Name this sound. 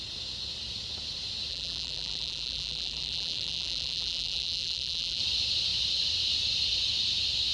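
cicada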